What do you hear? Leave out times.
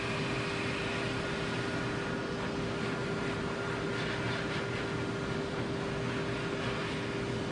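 Forced-air dog dryer blowing a puppy's coat dry through its hose, running steadily with a constant hum and a fainter higher whine over the rush of air.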